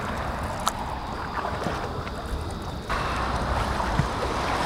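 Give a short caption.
Kayak paddle strokes.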